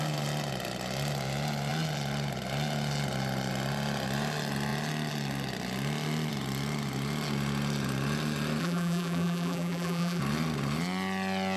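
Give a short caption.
ZDZ 180 twin-cylinder two-stroke gasoline engine of a 40% Extra 300 radio-control aerobatic plane, swinging a 32x12 propeller, running in flight with its pitch sweeping up and down as the plane manoeuvres.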